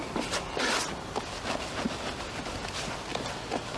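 Hands working groundbait in a plastic bucket: a rustling crunch about a second in, then a few short soft knocks and pats.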